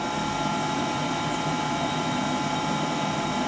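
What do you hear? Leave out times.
Steady mechanical running noise from lab equipment.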